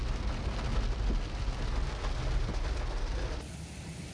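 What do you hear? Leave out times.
Heavy rain and strong wind of a severe thunderstorm, as a steady loud rush with deep rumbling.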